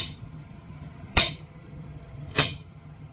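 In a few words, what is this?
hammer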